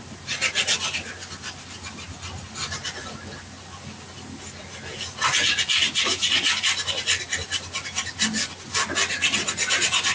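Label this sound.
paintbrush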